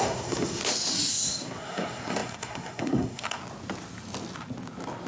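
A short loud hiss about half a second in, lasting under a second, among a few soft knocks and movement sounds.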